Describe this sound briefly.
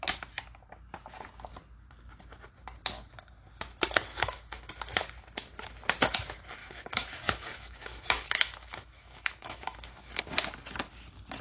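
Cardboard trading-card box being torn and worked open by hand: irregular tearing and crinkling with many short, sharp crackles, stopping and starting.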